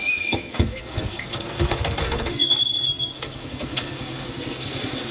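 Potato fries frying in a deep fryer, the oil sizzling and crackling over a steady low hum. Two short, steady high tones sound, one right at the start and one about two and a half seconds in.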